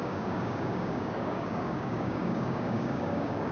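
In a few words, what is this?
traffic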